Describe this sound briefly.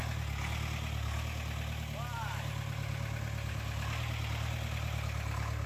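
Ford flatbed truck's engine idling steadily.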